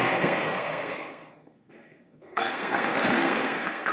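Two stretches of rustling noise, each about a second and a half long, the second starting suddenly, with a short click near the end.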